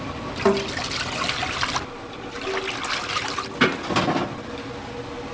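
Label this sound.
pouring water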